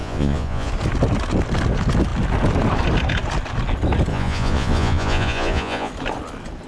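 Wind rushing over the microphone during a fast downhill ride, with a dense rattle and knocking from the bike bouncing over rough trail. It eases a little near the end.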